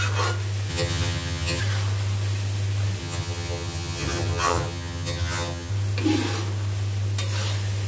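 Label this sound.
frying pan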